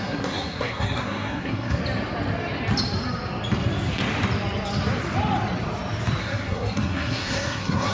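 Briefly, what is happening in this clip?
A basketball bouncing and dribbling on a gym floor, with players and spectators calling out across a large gym.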